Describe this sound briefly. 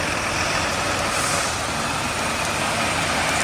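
Heavy diesel lorries running past at low speed.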